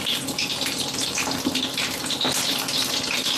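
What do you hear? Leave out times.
Breaded arancini (rice balls) deep-frying in hot oil in a stainless pan. The oil sizzles steadily with many small crackles and pops while the balls are turned with spatulas.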